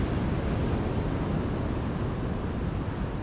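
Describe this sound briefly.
Ocean surf breaking under stormy, rainy weather.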